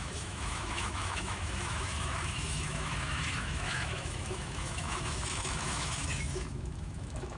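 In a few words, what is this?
garden hose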